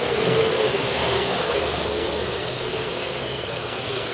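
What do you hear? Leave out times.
Parrot AR.Drone 2.0 Power Edition quadcopter's four electric motors and propellers whirring in flight.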